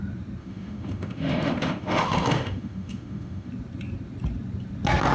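A small toy car rattling as it is handled and rolled over a wooden tabletop, in two bursts: one about one and a half seconds in, and a louder, shorter one near the end.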